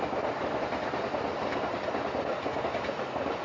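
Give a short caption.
A 253 series 1000-subseries electric train approaching at speed out of service.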